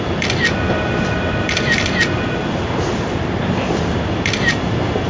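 A few faint, sharp clicks in small groups over a near-silent room: a pair, then three, then another pair.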